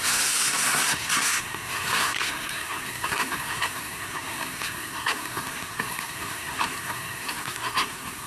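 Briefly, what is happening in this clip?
Pen writing on a paper worksheet on a tabletop: faint scratchy strokes coming in short irregular spurts.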